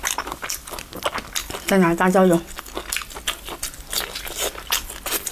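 Close-miked mouth sounds of someone eating soft braised meat: quick wet chewing and lip-smacking clicks throughout, with a short hummed 'mm' in two or three pulses about one and a half seconds in.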